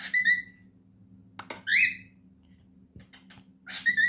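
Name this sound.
cockatiel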